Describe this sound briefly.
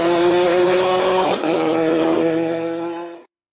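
Channel outro sting over the logo card.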